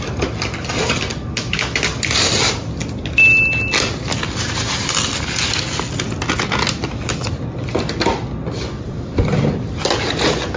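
Irregular clicks, scrapes and crinkles of food being mixed in a disposable aluminium foil pan, with a brief high beep about three and a half seconds in.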